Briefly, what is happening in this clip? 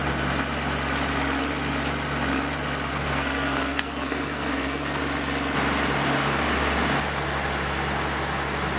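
John Deere 1110D forwarder's diesel engine running steadily as its crane handles logs, with a thin high whine that comes and goes.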